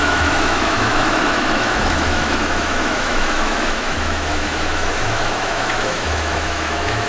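Eufy robot vacuum cleaner running with a steady whir, under a low rumble that cuts in and out every second or so.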